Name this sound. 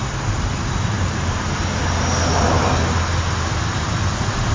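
traffic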